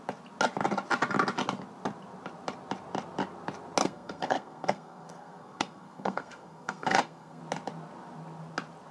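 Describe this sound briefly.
A thin stick stirring nail polish and olive oil in a cup, clicking and scraping against the cup's sides.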